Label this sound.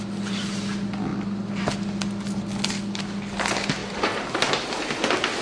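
sailcloth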